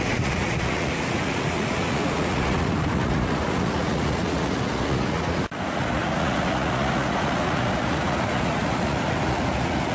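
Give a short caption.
DeSoto Falls rushing steadily, a continuous wash of falling water.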